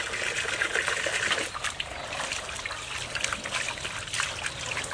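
Water trickling and dribbling, with scattered light crackles from about one and a half seconds in.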